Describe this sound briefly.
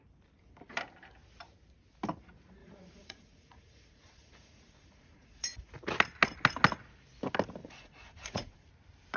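Sharp clinks and knocks from hand tools and the wooden workpiece being handled. The strokes are scattered.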